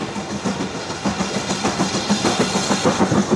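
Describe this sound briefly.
A steam-hauled train approaching with a fast rhythmic beat.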